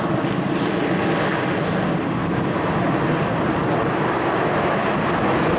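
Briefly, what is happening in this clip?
Avro Vulcan's four Rolls-Royce Olympus jet engines at display power as the bomber passes low overhead.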